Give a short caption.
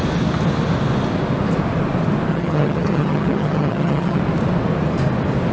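Steady road traffic noise from cars and a bus on a busy city street.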